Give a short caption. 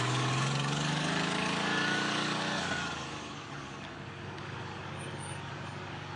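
Ferrari sports car engines as the cars drive past one after another.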